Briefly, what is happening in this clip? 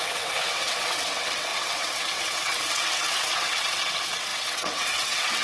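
Tomatoes and onions frying in hot sesame oil in a clay pot.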